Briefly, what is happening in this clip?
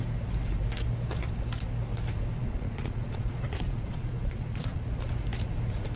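Glossy baseball trading cards being handled and flipped through by hand, with irregular light clicks and snaps as the cards slide past each other, over a steady low hum.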